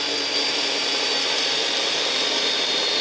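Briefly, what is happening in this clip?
DeWalt DW715 12-inch compound miter saw with an 84-tooth blade running continuously as it cuts slowly down through a thick roll of vinyl wrap. It makes a steady high whine that dips slightly in pitch a few times.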